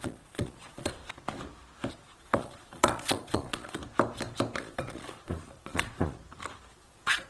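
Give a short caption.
Two plastic bench scrapers chopping cold butter into corn flour mix in a glass bowl.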